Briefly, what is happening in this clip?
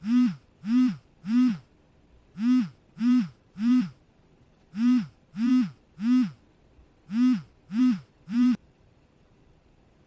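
Smartphone ringtone for an incoming call: four rings, each a group of three short hooting tones that rise and fall in pitch.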